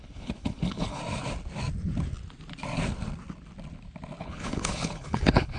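Wind buffeting an outdoor camera microphone in gusts, with knocks and rustling near the end as the camera is handled.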